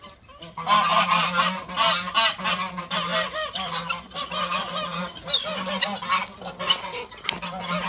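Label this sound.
poultry flock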